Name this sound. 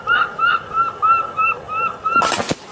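macaque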